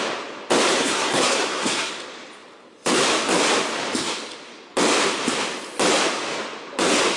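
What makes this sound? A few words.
fireworks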